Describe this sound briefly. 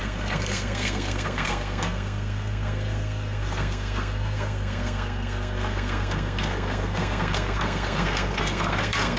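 Excavator's diesel engine running steadily while the bucket digs into mud and debris.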